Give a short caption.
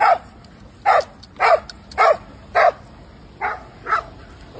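A dog barking in play.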